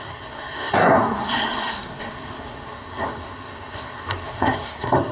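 A single loud metal clank about a second in, ringing briefly, as a metal part is set down against the lumber mill's steel frame, followed by a few lighter knocks and taps.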